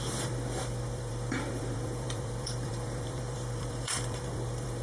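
Small plastic clicks from handling a toy self-inking stamp: a few faint ticks, then one sharp click about four seconds in, over a steady low hum.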